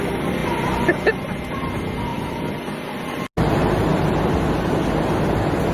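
Steady mechanical hum of idling heavy truck engines. After a brief dropout about three and a half seconds in, a louder, even rushing noise takes over.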